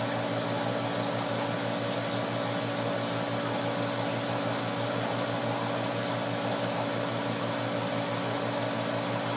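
Aquarium pump and equipment humming steadily, a low electric drone with a faint hiss of circulating water.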